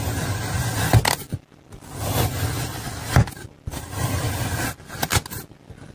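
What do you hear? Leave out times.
Kinetic sand being cut and squished.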